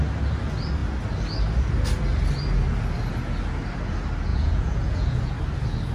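Outdoor ambience: small birds give short, high chirps about once a second over a steady low hum, with a single faint click about two seconds in.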